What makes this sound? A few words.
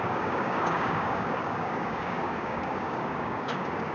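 traffic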